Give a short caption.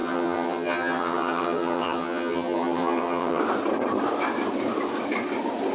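A loaded freight train's flat wagons rolling past with a steady rumble and clatter of wheels over the rails.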